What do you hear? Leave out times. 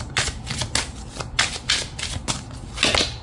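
A deck of oracle cards being shuffled by hand.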